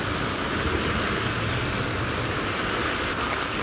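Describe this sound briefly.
Steady rain falling and traffic passing on a wet city street, tyres hissing on the wet road.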